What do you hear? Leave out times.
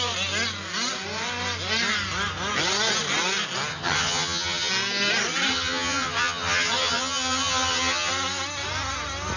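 Several 1/5-scale gas RC off-road trucks with small two-stroke engines racing. Their engines rev up and down over one another in a continuous, overlapping rising-and-falling drone.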